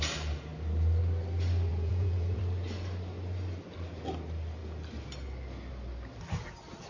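A hand drench pump being worked up and down in a plastic bucket, pushing liquid through a hose into a cow's mouth: scattered clinks and liquid sounds over a steady low hum that fades near the end.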